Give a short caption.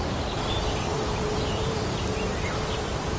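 Steady low background rumble with many faint, short chirps of small birds scattered throughout.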